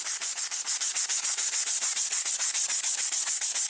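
Medium-grit sandpaper rubbed by hand back and forth along thin-wall PVC pipe, a quick, even rasping of about six strokes a second.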